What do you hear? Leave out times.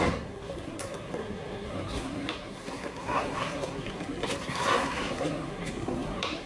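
A wooden spoon stirring thick butter chicken gravy in a nonstick pot, with irregular scrapes and soft knocks against the pan.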